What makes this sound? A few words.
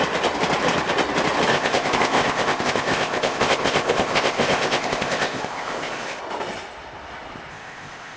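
passing train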